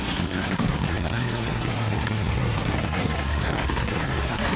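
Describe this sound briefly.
Suzuki SV650's V-twin engine running hard on a track lap under heavy wind rush on the bike-mounted microphone.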